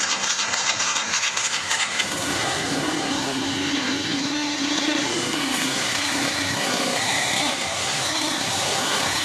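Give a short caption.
200cc water-cooled auto rickshaw engine being cranked on its electric starter.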